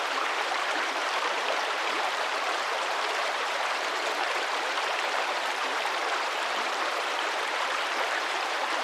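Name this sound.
stream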